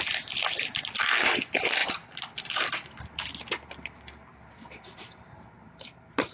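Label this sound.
card wrapper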